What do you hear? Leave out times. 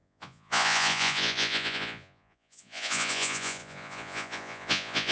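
Glass marbles rolling and clattering down a wooden slope marble run, clicking against the wooden deflector blocks and each other in rapid runs of knocks.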